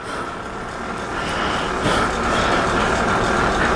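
A steady rumble with hiss, growing gradually louder.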